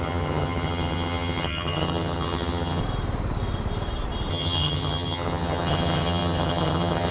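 Bajaj Pulsar N250 motorcycle riding through city traffic: a steady low rumble of wind and engine, with vehicle horns tooting briefly several times in the traffic around it.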